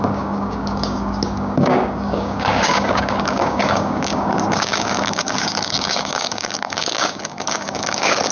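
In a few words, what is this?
pack wrapper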